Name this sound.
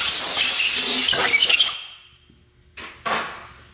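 air blow gun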